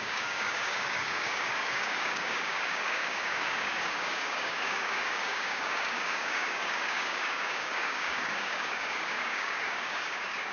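A large concert-hall audience applauding. The clapping starts up at once, holds steady, and dies away near the end.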